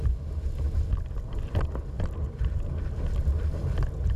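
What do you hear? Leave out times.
Wind buffeting the microphone of a camera mounted on a windsurfer's rig, a loud steady rumble, with water rushing and slapping under the board as it sails.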